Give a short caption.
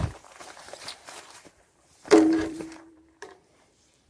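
Irregular crunching and rustling from close handling.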